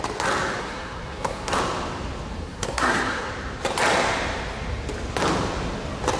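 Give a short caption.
Squash rally.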